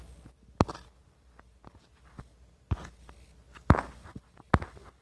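Half a dozen sharp taps or knocks at uneven intervals, the loudest just after the start and around three and a half and four and a half seconds in.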